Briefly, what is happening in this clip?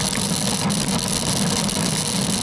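Steady wind and road noise of a bicycle ride, picked up by an action camera riding on the bike or rider: an unbroken rush with a low hum under it.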